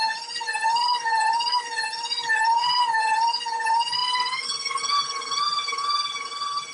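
KitchenAid stand mixer's motor whining as its flat beater churns a stiff butter and powdered-sugar frosting. The pitch wavers up and down about twice a second as the beater works against the thick mixture, and steps slightly higher about two-thirds of the way through.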